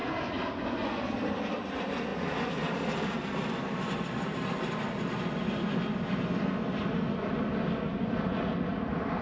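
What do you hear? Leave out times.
Airbus A321 twin-jet departing overhead at climb power, its engine noise sweeping in pitch as it passes.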